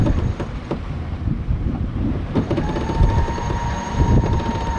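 Electric sailboat winch whirring with a steady whine, starting about halfway in, as it hauls the genoa car forward along its track to trim the headsail. Wind and water rush past the hull underneath.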